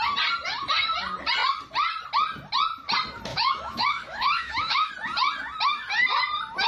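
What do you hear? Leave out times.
A litter of young puppies whining and yelping together.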